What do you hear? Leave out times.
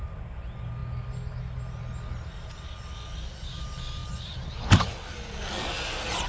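Arrma Fireteam RC truck setting off.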